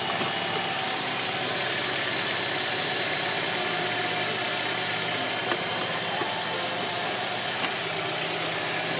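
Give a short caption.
Audi A4 B5's 1.6-litre ADP petrol four-cylinder engine idling steadily.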